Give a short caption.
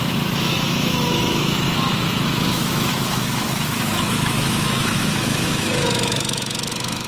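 Small gasoline engines of a ride-on Graco LineLazer 3900 airless line-striping rig running steadily while it drives and sprays parking stripes.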